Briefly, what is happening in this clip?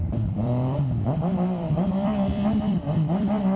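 Yamaha MT-09's inline three-cylinder engine under way, revving up and easing off several times, its pitch rising and dropping with the throttle as the bike accelerates.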